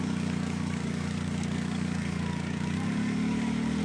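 Polaris RZR side-by-side's engine running at low revs under load as it crawls up a rock ledge, its pitch rising a little about three seconds in.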